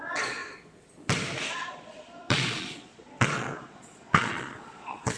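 A basketball bouncing hard on a concrete court: five sharp bounces about a second apart, each ringing on under the metal roof.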